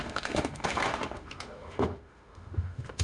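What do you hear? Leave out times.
Plastic snack bag of Choclitos corn chips crinkling as a hand rummages inside it and pulls out a chip.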